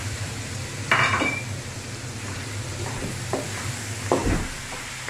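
Wooden spatula stirring and scraping squash chunks, tomato and onion in an aluminium wok, with light sizzling. A few knocks of the spatula against the pan stand out: the loudest about one and a half seconds in rings briefly, and another, with a low thump, about four and a half seconds in. A steady low hum runs underneath.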